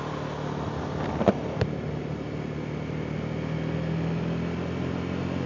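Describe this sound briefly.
KTM 390 Duke's single-cylinder engine running on the move over a steady rush of wind. The revs climb.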